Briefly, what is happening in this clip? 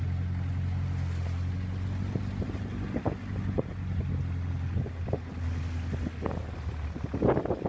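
Boat engine running at a steady pace, with wind buffeting the microphone and water splashing against the hull.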